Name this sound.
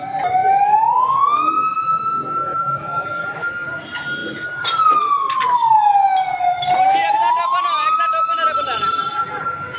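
siren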